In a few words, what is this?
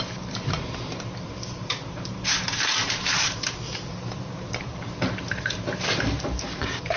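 food mixing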